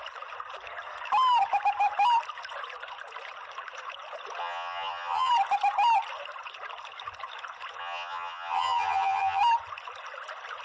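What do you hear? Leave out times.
Bangkok-type zebra dove (perkutut) cooing.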